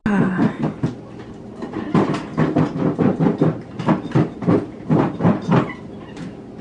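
Chopped vegetables shaken in a lidded glass mixing bowl: a rhythmic rattle of about three shakes a second that stops about six seconds in.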